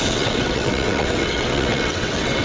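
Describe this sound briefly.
Passenger cars of a steam-hauled excursion train rolling past close by, a steady rumble of wheels on the rails with a few brief, faint high wheel squeals.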